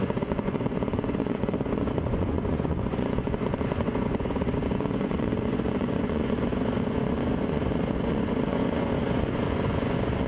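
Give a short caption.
Dirt bike engine running as the bike rides along a gravel trail.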